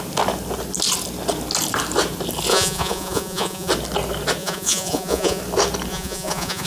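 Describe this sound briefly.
Close-miked eating sounds of someone eating rice and chicken curry by hand: many short, irregular wet smacks, bites and crunchy clicks of chewing, over a faint steady low hum.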